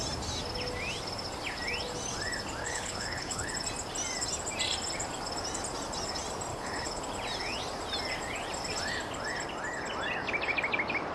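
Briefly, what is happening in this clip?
Birds chirping in short, quick calls over a steady background hiss.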